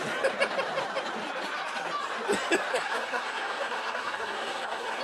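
Studio audience laughing, a steady wash of laughter with a few louder peaks, and a man laughing close to the microphone.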